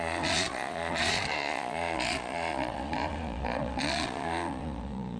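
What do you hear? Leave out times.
BMW E92 M3's 4.0-litre V8 revved repeatedly through a valved aftermarket full exhaust system. Each throttle blip rises and falls in pitch, with sharp cracks between revs.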